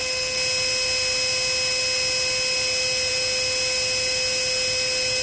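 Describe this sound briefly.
Electric ducted fan of a model jet, a GWS 64 mm fan on a Cyclone Power CP400 brushless motor, running at a steady whine over wind hiss, heard from a camera mounted on the plane.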